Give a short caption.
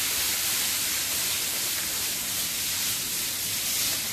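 Spaghetti and bacon fat sizzling steadily in a frying pan over a gas flame as it is stirred.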